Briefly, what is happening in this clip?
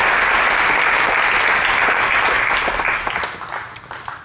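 Audience applauding.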